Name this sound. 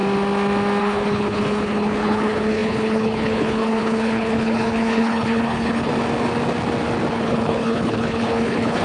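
motorcycle engine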